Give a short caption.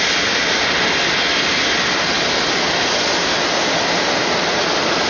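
Cessna Citation Encore business jet's twin Pratt & Whitney Canada PW535A turbofans running at taxi power.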